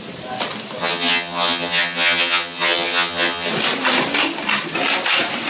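A prairie dog scrabbling through a clear, ribbed plastic tunnel: its claws scratch and the ridged tube rustles in quick, irregular scratches, several a second, starting about half a second in.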